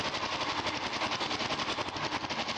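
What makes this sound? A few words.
paintball marker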